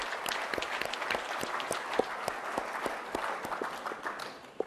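A roomful of people applauding, dense clapping celebrating the spacecraft's all-nominal status reports. It thins out about four and a half seconds in, leaving a few last claps.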